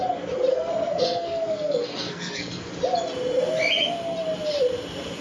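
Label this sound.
dove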